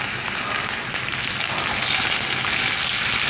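Raw shrimp sizzling in hot oil and garlic in a nonstick skillet, with light crackling, the sizzle slowly growing louder as more shrimp go into the pan.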